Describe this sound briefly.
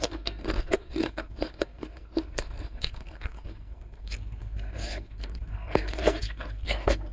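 Close-miked mouth sounds of a person eating beef meatball soup with krupuk crackers: wet chewing and crunching with many small irregular clicks and crackles.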